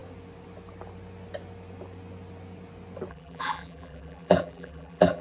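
A woman burping after gulping a soft drink: a breathy exhale about three and a half seconds in, then three short burps, the last one the loudest and deepest, near the end.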